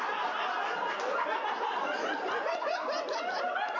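A group of people laughing and chuckling together in reaction to a joke.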